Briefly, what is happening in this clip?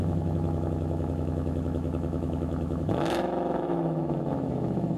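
2015–2017 Mustang GT's 5.0 L Coyote V8 through a Roush stainless-steel axle-back exhaust, idling steadily.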